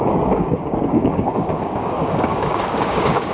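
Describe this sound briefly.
Indian broad-gauge express trains passing at speed: a WAP-7 electric locomotive and its passenger coaches roll by with a steady rumble and the clickety-clack of wheels over rail joints.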